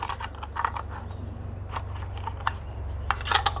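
Scattered light plastic clicks and taps as the parts of a Mazda 3 tail light, its housing and lens, are handled and fitted together, over a steady low hum.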